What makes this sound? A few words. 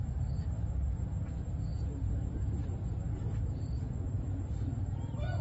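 rooster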